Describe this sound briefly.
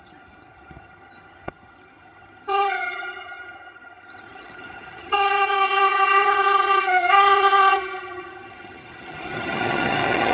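TRAXX locomotive's horn sounds a short blast.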